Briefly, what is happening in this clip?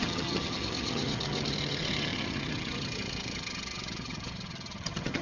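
Victa Mustang 160 cc two-stroke lawn mower engine running just after an easy pull-start.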